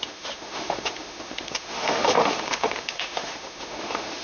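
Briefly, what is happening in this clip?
Alligator clips and cable being handled and clamped onto the terminals of a small 12-volt battery: scattered small clicks and rattles.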